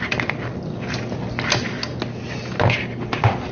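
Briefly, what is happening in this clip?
Electric hand mixer running steadily with a high whine, its beaters shredding cooked chicken breasts in a bowl.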